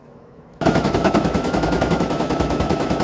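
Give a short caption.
Brother PE800 embroidery machine stitching out the letters of a name: a rapid, steady needle clatter.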